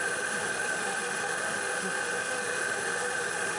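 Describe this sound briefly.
SWB Mamba model jet turbine in a radio-controlled F-16 running steadily on the ground: a loud, even rush of jet noise with a constant high-pitched whine.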